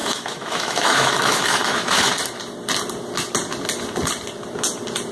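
Clear plastic baggie crinkling and crackling in short, irregular clicks as a lump of slime is stuffed into it and the bag is handled.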